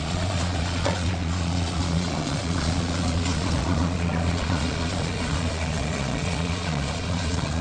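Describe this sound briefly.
A motor running steadily: a low, even hum under a broad hiss.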